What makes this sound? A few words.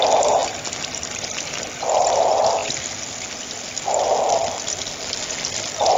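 water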